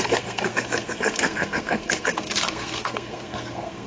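A thin disposable plastic cup crackling as it is squeezed and crumpled in a hand: a quick run of sharp crinkles, loudest at first and thinning out after about three seconds.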